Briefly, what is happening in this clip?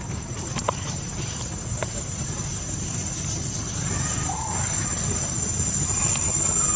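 Insects droning outdoors, a steady high-pitched buzz that never breaks.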